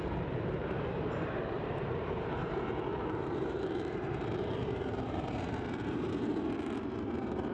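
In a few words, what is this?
jet engine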